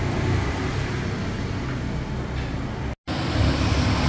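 Steady low rumble of motor vehicle noise, cutting out for a moment about three seconds in.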